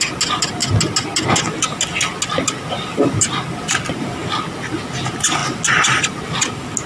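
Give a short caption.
Dung beetle stridulating while pinched between fingers, the 'crying' sound it makes when touched.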